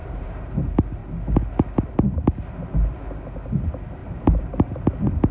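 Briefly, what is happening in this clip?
Rain hitting a car's windshield and roof in many irregular taps, heard from inside the cabin, over deep irregular thuds of wind gusts against the car.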